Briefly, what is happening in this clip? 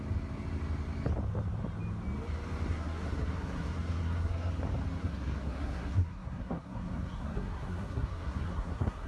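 A 327 V8 with a four-barrel carburettor and dual Flowmaster mufflers pulls the car along, heard from inside the cabin.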